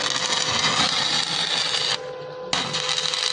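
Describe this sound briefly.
Arc welding on a steel gate post.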